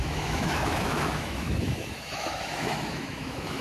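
Gusty wind buffeting the microphone over the wash of surf on a beach, cutting off abruptly near the end.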